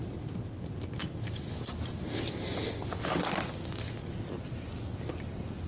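Light handling of a grease gun whose coupler is clipped onto a freshly installed Zerk fitting on a steering pitman arm. It gives a few faint clicks, then one short, louder metallic rasp about three and a half seconds in.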